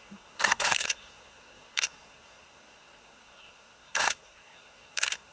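Camera shutters firing in five short bursts, the longest run of clicks about half a second in, others near the middle and near the end, with faint bird chirps between them.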